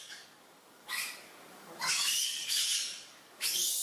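Baby macaque monkeys giving shrill, high-pitched squealing cries, about four of them with short pauses in between.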